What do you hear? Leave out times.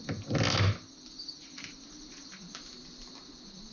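X2D benchtop mini mill running.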